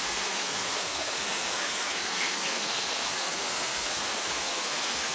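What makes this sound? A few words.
water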